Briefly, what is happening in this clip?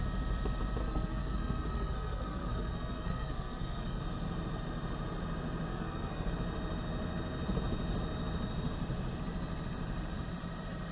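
Cabin noise of a 1980 Bell 206B3 JetRanger helicopter descending to land: the steady whine of its Allison 250 turboshaft, several high tones held level, over the low drone of the rotor, heard from the front seat.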